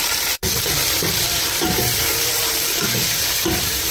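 Chopped tomatoes and onions sizzling in hot oil in a non-stick pan, stirred with a spatula whose strokes scrape against the pan every second or so.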